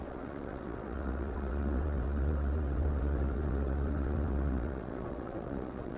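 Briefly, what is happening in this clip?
Steady road and engine noise inside a moving vehicle on a highway.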